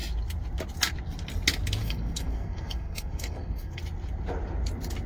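Small thin plastic dressing cup and its lid crackling and clicking in the fingers as they are handled and peeled open. Many irregular sharp clicks over a steady low rumble.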